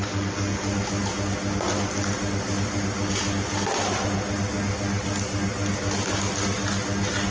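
A plastic cup full of popcorn tipping over onto a tile floor with a sharp knock about four seconds in, the loudest sound. Light clicks and crackles of popcorn and plastic being handled come before and after, over a steady low hum.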